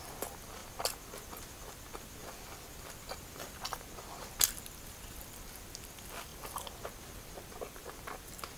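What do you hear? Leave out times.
A person biting and chewing fried fish and a fried chicken drumstick: irregular crisp crunches and clicks of bites between quieter chewing.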